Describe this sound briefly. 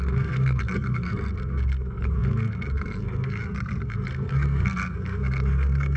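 Racing UTV's engine running hard, revs rising and falling through the gears and turns, with rattles and knocks from the chassis over rough trail, heard from inside the cab.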